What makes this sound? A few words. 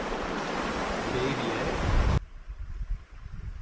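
water and wind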